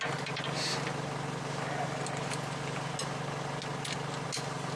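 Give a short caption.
Hand ratchet with a 15/16-inch socket running down the castle nut on a truck's lower ball joint stud.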